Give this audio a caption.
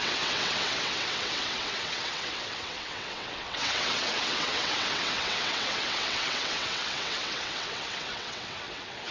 Beach Near Dusk#4
This is the sound of Weymouth beach approaching dusk, recording the sea gently encroaching further inward.
beach, coast, sand, seaside, shore, waves